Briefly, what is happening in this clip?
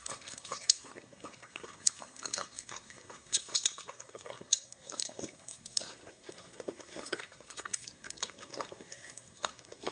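A person biting and chewing cooked octopus in spicy sauce close to a clip-on microphone.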